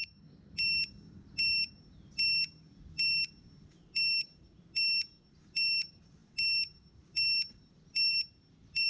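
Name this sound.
drone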